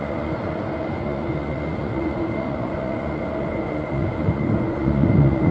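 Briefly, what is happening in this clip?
Twin turbofan engines of a Boeing 777 airliner running at low thrust as it rolls along the runway.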